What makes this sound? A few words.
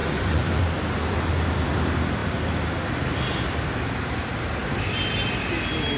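traffic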